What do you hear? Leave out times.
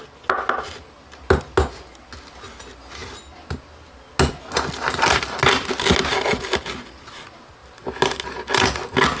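Cleaver cutting through crispy deep-fried pork belly (lechon kawali) on a wooden chopping board: several bouts of crackling crunches as the skin breaks, with sharp knocks of the blade on the board.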